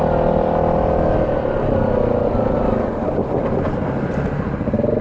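ATV engine running at trail speed. Its steady engine tone breaks up into a rougher sound through the middle and comes back near the end.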